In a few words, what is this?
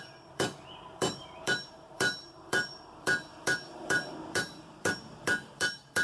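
hammer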